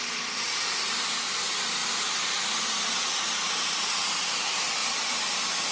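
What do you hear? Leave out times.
Turbocharged diesel engine of a super/pro stock pulling tractor running at full throttle under load while pulling the sled: loud and steady, with a high whine on top.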